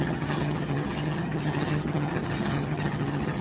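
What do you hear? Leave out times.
Twin-cylinder Rumely steam traction engine running steadily under load while pulling a plow.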